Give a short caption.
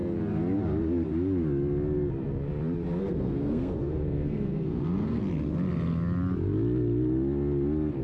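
Honda XR100R's single-cylinder four-stroke engine ridden hard, revving up and falling back again and again as the throttle opens and closes and the gears change, its pitch rising and dropping many times.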